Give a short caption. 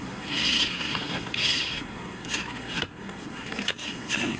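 Hurricane-force rain and wind.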